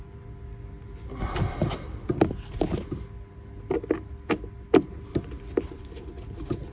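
Scattered clicks and knocks of plastic interior trim and tools being handled, with a short rustle about one and a half seconds in.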